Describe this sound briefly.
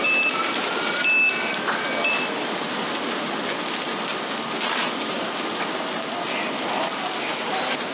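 A fully involved apartment building fire burning with a steady crackling hiss, broken by occasional sharp cracks and pops.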